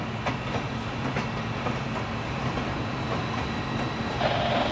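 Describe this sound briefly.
Siemens-built Brightline passenger cars rolling slowly past, their wheels clicking over rail joints.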